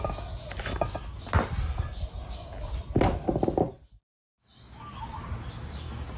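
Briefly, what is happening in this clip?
Knocks and clatter of a scooter tire being forced onto its wheel rim by hand and foot.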